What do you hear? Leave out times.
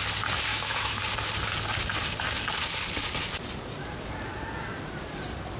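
Wet food being mixed by hand in a plastic bowl.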